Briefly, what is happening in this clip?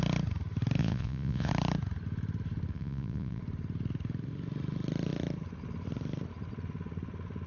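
SSR 125cc pit bike's single-cylinder four-stroke engine idling.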